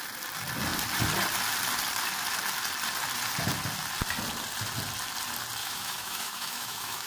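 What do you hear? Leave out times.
Thin water-and-oil tuile batter sizzling steadily in a hot non-stick frying pan, its water boiling off in bubbles as the lacy wafer sets. A few short knocks.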